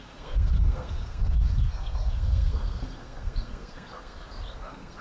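Small birds chirping faintly in the background, many short chirps. Two loud low rumbles about half a second in and again around a second and a half, like wind or handling on the microphone.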